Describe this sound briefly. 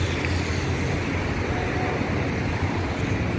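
Wind rushing over a handheld phone's microphone, a steady noise with slow swells, mixed with road traffic going by.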